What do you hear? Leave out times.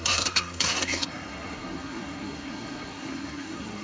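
Tracked excavator's diesel engine running while the machine moves, with its warning alarm beeping in an even series and its steel tracks and parts clanking and rattling.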